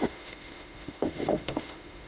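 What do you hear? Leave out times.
Glitter-topped slime being poked, kneaded and squeezed by hand, giving irregular sticky clicks and crackles.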